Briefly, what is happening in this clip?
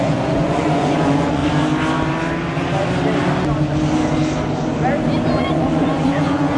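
BMW 3 Series race cars' engines running hard on track, several overlapping engine notes rising and falling as the cars accelerate, brake and pass through the corners.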